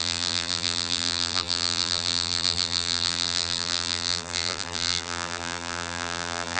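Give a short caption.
A fly reel's click-and-pawl drag buzzing steadily as a hooked fish runs upstream and pulls line off the reel.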